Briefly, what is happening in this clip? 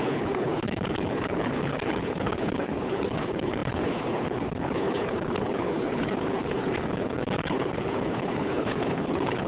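Royal Navy Sea King search-and-rescue helicopter hovering low overhead: loud, steady rotor and turbine noise, with the rotor downwash buffeting the microphone.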